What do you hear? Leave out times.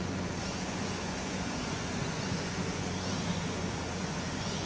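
Series 383 electric train standing at the platform, giving off a steady low hum. Small birds chirp repeatedly over it in short rising calls.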